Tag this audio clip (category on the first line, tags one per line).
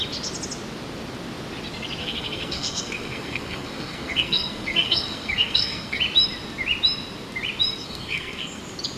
Soundscapes > Nature
natural-soundscape
field-recording
raspberry-pi
soundscape
Dendrophone
alice-holt-forest
data-to-sound
phenological-recording
sound-installation
nature